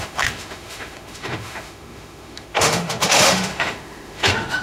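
Kitchen oven door being handled: a sharp click about half a second in, a longer clattering, rattling stretch around three seconds in, and another click near the end.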